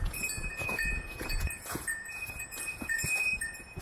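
A small bell, a hiker's bear bell, jingling again and again in time with walking, over footsteps on a dry leaf-covered trail.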